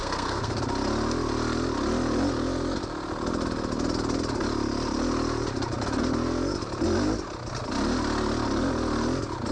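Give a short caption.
Small off-road engine revving up and down again and again as the vehicle picks its way over a rough, rooty trail, with some rattling from the ride over the ground.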